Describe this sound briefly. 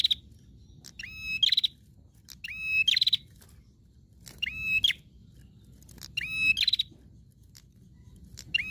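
A caged prenjak songbird calling continuously.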